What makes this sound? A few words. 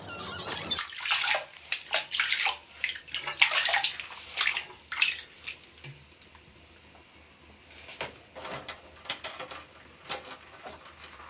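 water splashing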